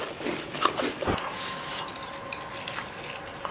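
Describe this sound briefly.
Two people eating fast, close to the microphone: irregular crunching of potato chips and chewing of noodles.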